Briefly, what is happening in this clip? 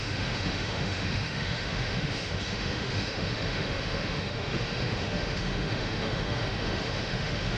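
Slow freight train of covered hopper cars rolling past, a steady roar of steel wheels on rail.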